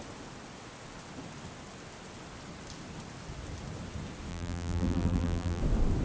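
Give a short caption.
Thunderstorm: steady rain with rolling thunder.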